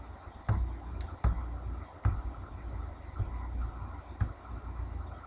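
About five sharp single clicks, a little under a second apart at first and then one more later, over a low steady hum: key presses on a computer keyboard while code is paged up on screen.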